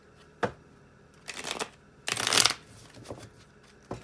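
Tarot cards being handled: a light tap about half a second in, then two short rustles, the second one louder, around one and a half and two and a half seconds in.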